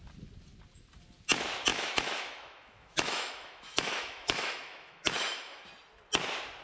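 Competition pistol firing nine rapid shots, starting about a second in and coming mostly in quick pairs, each shot followed by a short decaying echo.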